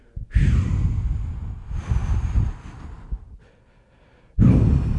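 A man breathing out hard straight into a handheld microphone, with breath blowing on the mic: one long exhale of about three seconds, then a shorter one near the end.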